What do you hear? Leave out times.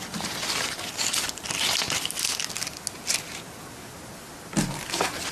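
Head of iceberg lettuce being torn and crushed by hand close to the microphone, its crisp leaves crackling and snapping. Short, quieter bursts come first.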